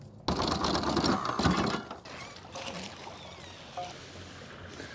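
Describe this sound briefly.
Electric anchor windlass hauling in anchor chain.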